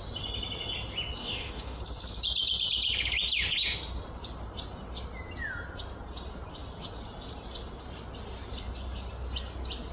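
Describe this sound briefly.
Birds chirping and calling.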